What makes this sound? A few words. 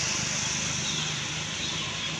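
ambience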